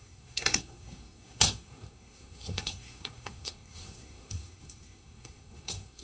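Light, irregular metal clicks and taps from a socket extension and torque wrench being handled, fitted together and set onto a throttle body bolt.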